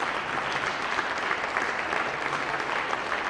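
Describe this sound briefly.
Audience applauding steadily.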